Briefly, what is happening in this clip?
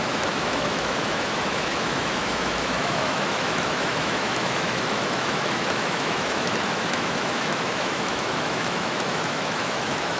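Heavy rain falling steadily on a road and roadside trees: a continuous even hiss with faint ticks of single drops.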